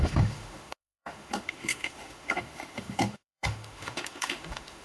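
Irregular light clicks, taps and knocks of tools and hands handling on a metal pan workbench, a few with a short metallic ring, broken twice by brief dropouts to silence.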